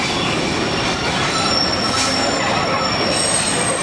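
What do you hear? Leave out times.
Narrow-gauge tourist train's steel wheels squealing against the rails on a curve. Several high, steady squeal tones come and go over the constant rumble of the cars rolling along the track.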